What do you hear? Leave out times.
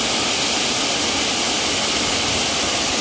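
Waterfall pouring onto rock: a steady, unbroken rush of falling water.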